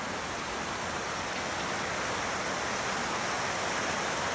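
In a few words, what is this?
creek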